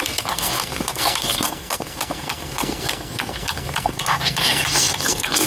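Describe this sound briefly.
Close-up eating sounds of chicken wings being bitten and chewed.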